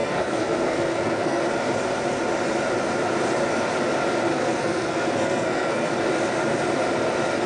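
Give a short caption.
MSR XGK liquid-fuel camp stove burning steadily inside a home-made ammo-can engine preheater, a constant loud rushing noise with a few fixed tones in it.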